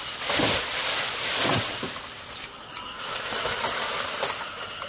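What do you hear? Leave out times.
Pigs giving a few short, breathy grunts.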